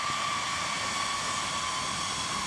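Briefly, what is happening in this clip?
A B-52H Stratofortress's eight TF33 turbofan engines running as the bomber taxis past: a steady jet roar under a high whine.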